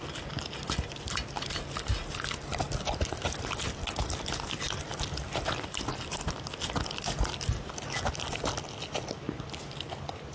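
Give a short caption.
A dog eating soft food from a stainless steel tray: steady chewing and mouthing with many small, irregular clicks.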